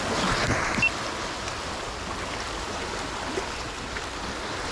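Small sea waves washing and splashing around shoreline rocks, a steady rush of surf.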